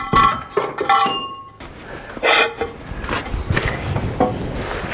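Steel hand tools clinking and clattering against each other and the dozer's steel: a sharp metal strike at the start, several ringing clinks over the next two seconds, then scattered scrapes and knocks. It is the sound of trying tools on seized, rounded-off bolts.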